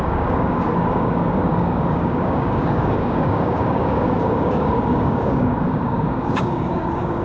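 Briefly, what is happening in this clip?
Steady road traffic noise from vehicles crossing the highway bridge overhead.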